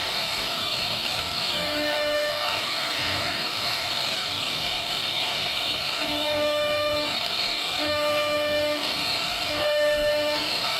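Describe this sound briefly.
CNC router spindle cutting into a wooden board, a steady high-pitched hiss.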